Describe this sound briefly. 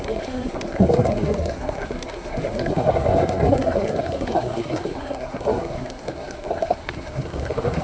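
Scuba diver's exhaled breath bubbling out of the regulator underwater.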